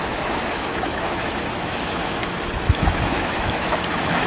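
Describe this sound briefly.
Shallow river riffle rushing steadily around the kayaks.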